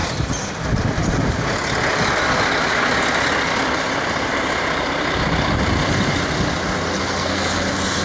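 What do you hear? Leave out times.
1972 Cadillac Coupe de Ville's 472 cubic-inch V8 running through a 2.5-inch true dual exhaust with adjustable valves as the car drives up and stops close by, while a truck also passes.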